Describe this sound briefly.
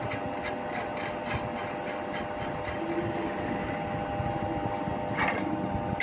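Steady machine hum in a lathe shop, with sharp metal clinks and knocks as a steel stud and bar are handled in a lathe chuck.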